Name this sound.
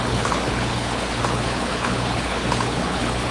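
computer clicks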